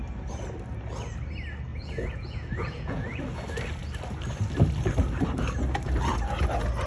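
German Shorthaired Pointer whining in a quick run of about six short high notes while it swims to the pool step and climbs out. Busier splashing and dripping of water follow as it comes onto the deck.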